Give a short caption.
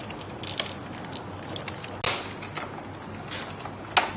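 Plastic grill and louver parts of a Samsung mini-split indoor unit clicking and snapping as they are unclipped by hand: scattered sharp clicks.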